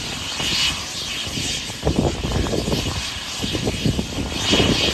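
Helicopter running on the ground: a steady high engine hiss over an uneven, gusty low rumble that swells about one and a half seconds in and again near the end.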